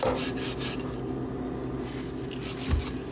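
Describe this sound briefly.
A large kitchen knife cutting raw chicken in a bowl, with a few sharp clicks and knocks of the blade.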